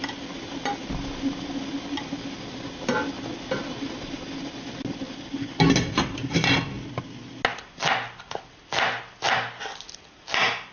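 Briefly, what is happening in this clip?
Utensil stirring and scraping food in a pan.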